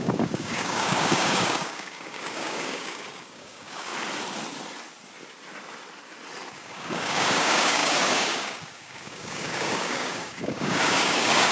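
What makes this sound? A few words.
skiing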